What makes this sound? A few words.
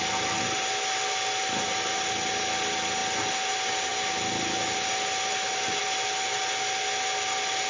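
milling machine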